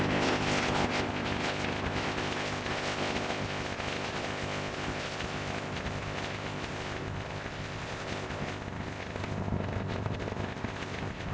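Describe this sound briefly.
Steady rushing noise of wind buffeting the microphone and water streaming past the hull of a moving speed boat.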